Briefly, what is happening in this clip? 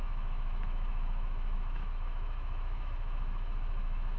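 Motorcycle engine running at a steady low hum with no change in revs, along with even road or wind noise.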